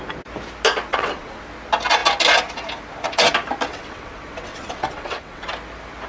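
Hands handling and fitting a small wooden link with metal hardware: a string of clicks and clatters of wood and metal. The sharpest come as a cluster about two seconds in and a single knock near three and a half.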